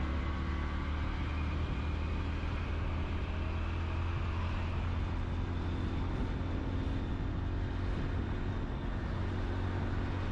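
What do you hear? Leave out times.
Motorcycle riding at road speed, its engine running steadily under heavy wind noise on a helmet-mounted action camera's built-in microphone.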